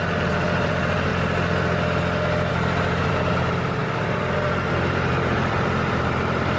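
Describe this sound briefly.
John Deere tractor's diesel engine running steadily under way across a field, its note holding even throughout.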